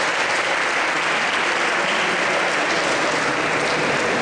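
Audience clapping steadily, a dense unbroken patter of many hands.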